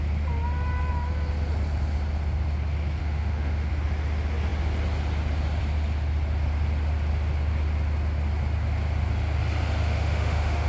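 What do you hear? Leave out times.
Steady low hum of a distant city and harbour at night.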